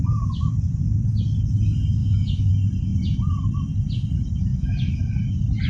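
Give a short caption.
Wind rumbling on the microphone.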